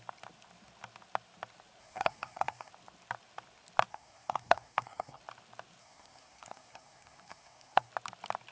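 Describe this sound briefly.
Raindrops striking the trail camera's housing.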